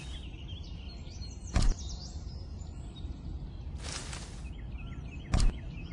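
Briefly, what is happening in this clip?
Light knocks of plastic toy cherries set into a plastic toy train wagon, about six of them, spread out with short rustling noises between. Faint bird chirps in the background.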